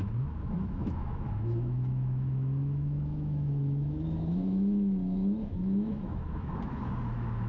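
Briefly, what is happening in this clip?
Toyota JZX100 Mark II's straight-six engine heard from inside the cabin while drifting, the revs rising and falling again and again.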